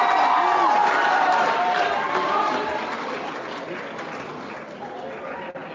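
Audience applauding, loudest at first and then dying away over about four seconds.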